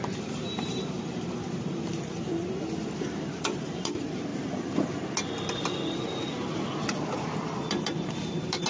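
Dosa sizzling on a hot flat iron griddle over a steady low rumble. From about three seconds in, a metal spatula clinks and scrapes on the griddle, sharp taps a second or so apart.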